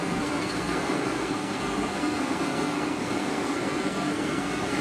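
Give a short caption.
Steady cabin noise of an airliner taxiing: engine and air-conditioning hum forming one even drone with a few steady tones in it.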